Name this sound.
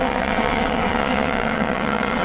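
vehicle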